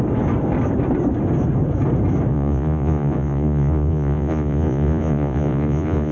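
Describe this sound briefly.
Narrow-gauge passenger carriages rolling past close by: a steady rumble of wheels on the track.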